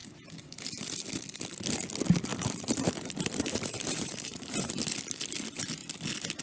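Clear plastic sleeve crinkling and rustling as fingers work a fountain pen out of it, held right against the microphone for close-up crackles and small clicks.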